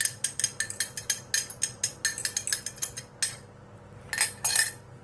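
A metal fork clinking and scraping rapidly against a ceramic cup, about six quick taps a second, as beaten egg is scraped out of the cup. After a short pause there are two brief scrapes near the end. A steady low hum from a running air fryer sits underneath.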